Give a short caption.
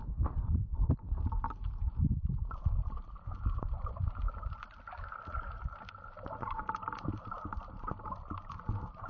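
Water sloshing, gurgling and knocking against a half-submerged action camera as it dips in and out of the sea, with muffled low rumbles.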